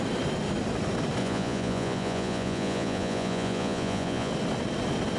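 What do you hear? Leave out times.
Helicopter in flight, heard from aboard: a steady engine and rotor drone with a thin, steady high whine over it.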